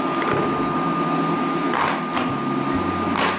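Sliced mushrooms tumbling into a stainless steel pot of chicken and onions, then a silicone spatula knocking and scraping in the pot twice as the contents are stirred. A steady hum runs underneath, with a thin high whine that stops about halfway through.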